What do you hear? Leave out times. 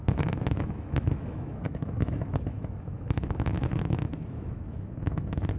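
Fireworks display.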